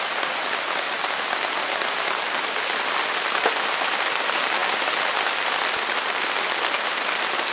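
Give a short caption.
Heavy rain falling steadily on a camping tarp and the ground around it, a dense, even hiss of drops.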